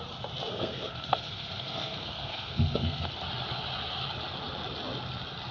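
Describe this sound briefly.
Cauliflower and potato curry cooking in a hot pot, a steady hiss with a few sharp knocks of a wooden spatula, while water is poured in from a plastic bottle.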